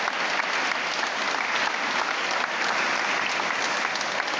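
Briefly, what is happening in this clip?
A church congregation applauding: a steady, dense round of many hands clapping.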